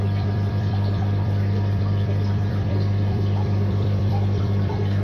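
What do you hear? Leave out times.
A sumped aquarium's water pump giving a steady low hum over an even wash of water circulating through the tank and sump.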